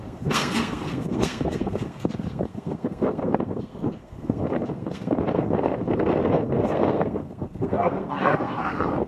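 A yearling bucking bull bucking in a dirt pen after leaving the chute: an irregular run of hoof thuds and knocks against the ground, with people's voices calling out near the end.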